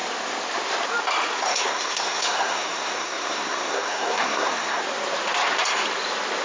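Sharp clicks and knocks of wooden beehive parts being handled: four quick ones about a second in and a louder double knock near the end, over a faint steady hum of bees.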